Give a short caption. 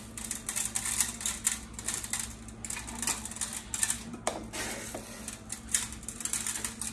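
Coarse salt sprinkled by hand over a leg of lamb on a wire rack in a metal roasting pan: a scatter of quick, irregular ticks as the grains land. A faint steady hum runs underneath.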